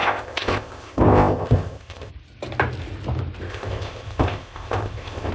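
A door banging, with a loud thud about a second in and several lighter knocks after it.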